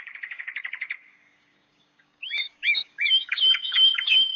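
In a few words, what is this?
birdsong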